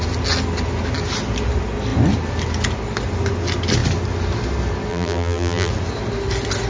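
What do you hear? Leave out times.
Scattered light clicks and rustles of thin wire leads and a plastic breaker housing being handled as shunt trip wires are fed through the breaker's side slots, over a steady low hum.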